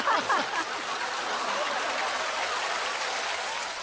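Studio audience laughing, then applauding steadily. The laughter fades out within the first second, and the applause eases off slightly near the end.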